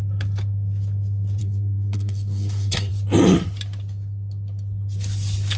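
Small metal parts of an airsoft 1911 pistol's lower frame clicking and clinking as they are handled, with a louder clatter a little under three and a half seconds in. A steady low hum runs underneath.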